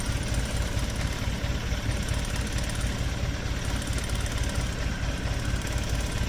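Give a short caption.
Fishing boat's engine running steadily at a low rumble.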